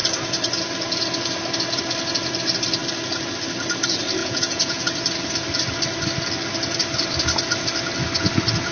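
Diesel engine of a truck-mounted concrete boom pump running steadily while it pumps concrete. A few low thumps come near the end.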